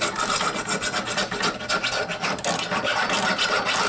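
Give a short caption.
Hand tools at work on a mini bike being assembled.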